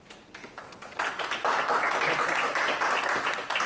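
Audience applauding: a few scattered claps, then full applause starting about a second in and dying away at the end.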